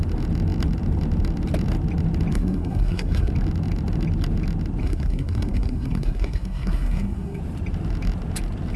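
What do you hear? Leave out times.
Car driving on a town street, heard from inside the cabin.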